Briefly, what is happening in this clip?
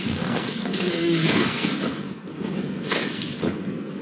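A clear plastic bubble-wrap pouch crinkling and rustling as it is handled, with a few knocks of gear being moved.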